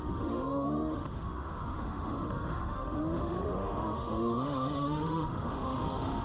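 125cc two-stroke motocross bike engine revving hard under the rider, its pitch climbing and dropping again and again as he works the throttle and gears, over a rough rumble of wind and track noise.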